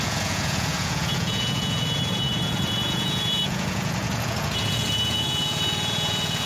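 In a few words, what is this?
traffic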